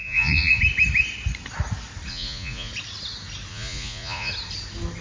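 Outdoor ambience with birds calling: one bird gives a quick run of about six short repeated notes in the first second, and other scattered chirps follow. A low rumble runs underneath.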